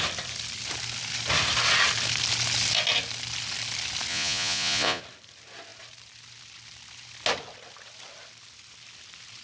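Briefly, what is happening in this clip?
Darksword Armory Carpathian steel sword chopping and stabbing into a galvanized steel trash can full of water: a string of sharp metallic hits at irregular intervals, about fifteen in all.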